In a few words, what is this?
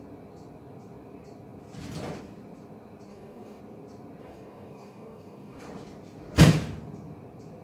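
spoon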